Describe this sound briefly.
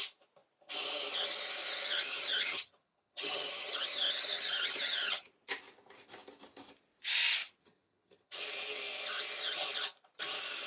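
Parkside Performance 12V brushless cordless drill driver drilling holes into wood one after another.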